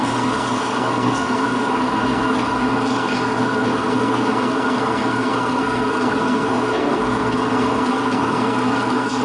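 A century-old 36-inch band saw running on a three-phase motor with a steady hum, as a wooden board is hand-fed through the blade and cut.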